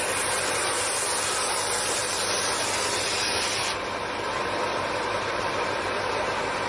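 Electric wood planer's cutterhead shaving a wooden stick, cutting a bevel along its edge: a loud, hissing cut for about four seconds, then the machine runs on unloaded, quieter, with a steady hum.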